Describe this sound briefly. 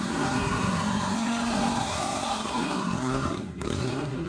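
Trophy truck race engines revving and accelerating hard off the line one after another. The engine note is held steady.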